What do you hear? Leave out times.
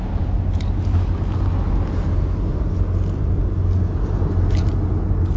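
Steady low rumble of wind on the microphone at the shore, with a few faint dry crackles of reed stalks and debris.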